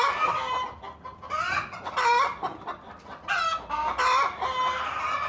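Chickens clucking over and over, loud short calls every half second or so, with a longer drawn-out call about three and a half seconds in.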